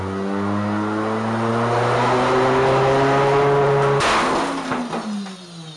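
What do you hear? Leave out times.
An RCA Victor Red Seal long-play record spun up on a motor-driven platter.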